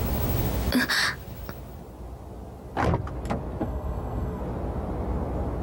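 Car door being worked: a steady low car rumble, then a latch clicks open with a short creak about a second in, and a heavier knock of the door about three seconds in, followed by a few small clicks.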